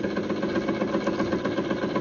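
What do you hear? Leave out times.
Antique Georges Carette hot air engine running, its piston, valve gear and flywheel making a rapid, even mechanical beat.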